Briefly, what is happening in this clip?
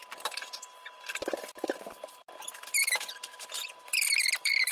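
Felt-tip art marker squeaking and scratching across paper in short strokes, with small taps and clicks between them.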